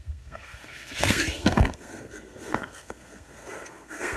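Rustling and scraping as a powder compact is pulled from a cardboard box and worked open by hand, with a louder scrape about one and a half seconds in and a single sharp click a little past the middle.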